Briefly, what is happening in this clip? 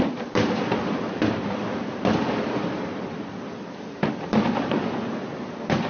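Aerial firework shells bursting in quick succession.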